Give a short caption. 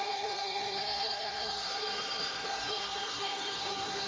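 Woodworking machinery running steadily, a continuous whine of several held tones over a hiss, with no cuts or changes in speed.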